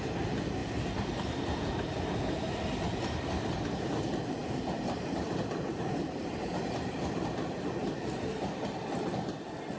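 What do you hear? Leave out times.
New York City subway train running past on the rails.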